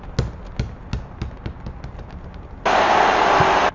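A basketball being dribbled, bouncing about two to three times a second. About three seconds in, a loud burst of hissing noise lasting about a second cuts in and stops abruptly.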